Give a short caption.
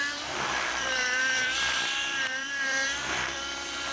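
Vision 50 RC helicopter's nitro engine running in flight.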